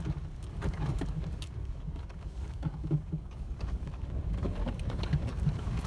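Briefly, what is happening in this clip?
Truck driving over a rough wooded dirt trail, heard from inside the cab: a steady low rumble of engine and tyres, with scattered knocks and rattles as it bounces over the ground.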